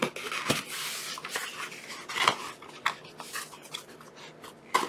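Cardboard mailer box being handled and opened by hand: scratchy rustling and scraping of the cardboard, with several sharp clicks and knocks as the flaps and lid are worked loose.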